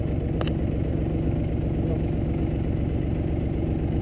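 Small utility vehicle's engine running steadily with a fast, even putter, and a brief click about half a second in.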